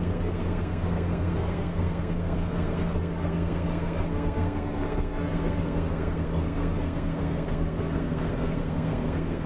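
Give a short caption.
Scania Vabis truck's turbocharged six-cylinder diesel pulling steadily under a heavy load up a grade in a reduced gear, heard from inside the cab, with the turbo's hiss over the engine drone.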